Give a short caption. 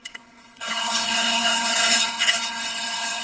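Scroll saw running and cutting a thin workpiece, a steady mechanical hum with a buzzy edge.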